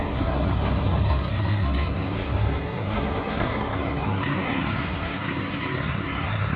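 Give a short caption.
Sonalika tractor engine running steadily while it drives a Shaktiman paddy thresher.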